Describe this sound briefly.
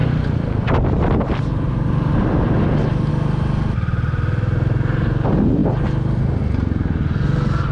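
Motorcycle engine running steadily while riding, with a fairly even pitch.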